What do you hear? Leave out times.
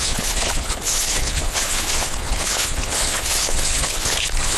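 Footsteps walking through dry grass and leaf litter, irregular steps with brushing of vegetation.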